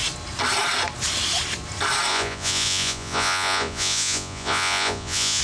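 Mighty Pump hand condensate-drain pump being worked in quick, even strokes, each stroke a rush of air and water through its hoses as it sucks out an HVAC condensate drain line, about three strokes every two seconds.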